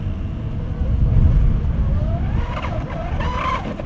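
RC boat's 3660-size 2600kv brushless electric motor on a 4S battery whining across the water, its pitch sweeping up and down in the second half as the throttle changes.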